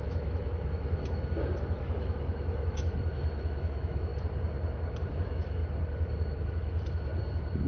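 NYSW diesel-electric locomotive drawing slowly closer, its engine giving a steady low drone, with short sharp clicks about once a second from the moving train.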